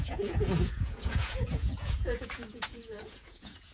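Farmed frogs croaking in a crowded tank, a string of short calls over a low rumble of wind on the microphone.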